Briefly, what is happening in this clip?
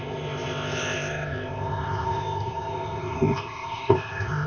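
Corded electric hair clippers buzzing steadily, with hissy crunching stretches each time the blades are run through short hair against the scalp.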